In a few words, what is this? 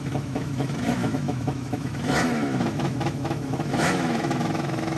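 motorcycle engine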